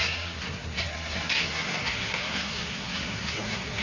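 A large engine idling with a steady low hum. Short rushing bursts sound over it at the start and again about one and a half seconds in.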